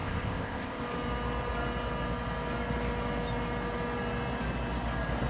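Heavy eight-wheel dump truck's diesel engine running steadily while its tipper body is raised to dump a load of earth: a steady low rumble with a constant hum above it.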